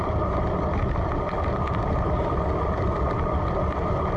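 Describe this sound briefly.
Steady wind rush and road rumble on the microphone of a camera mounted on a road bike's handlebar, riding at about 23 to 30 km/h, with tyre noise from the wet road.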